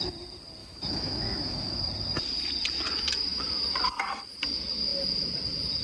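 Night insects trilling steadily at one high pitch, the trill dropping out briefly a few times. Between about one and a half and four seconds in there are a few light clicks from a spoon in a metal mess tin.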